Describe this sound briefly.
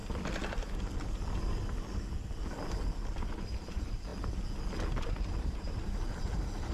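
A Vitus Sentier hardtail mountain bike rolling fast along a dirt woodland trail, heard through a GoPro microphone: steady wind rumble on the microphone over tyre noise.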